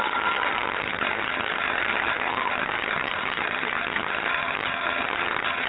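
Simulated studio-audience applause, a dense steady clapping with a long whistle at the start and a short whistle a little before the middle.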